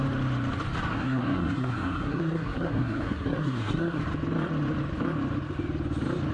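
Dirt bike engine fitted with a Nibbi racing carburettor, pulling under throttle while the bike is ridden. Its pitch holds fairly steady with small rises and dips as the new carburettor's pickup is tried out.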